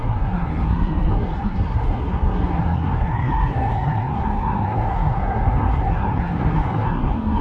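PeopleMover ride car rolling along its track through a tunnel: a steady low rumble with a wavering high whine over it.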